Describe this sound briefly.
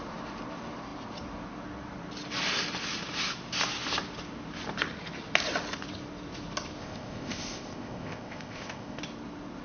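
Kraft paper envelope and paper sticker sheets being handled.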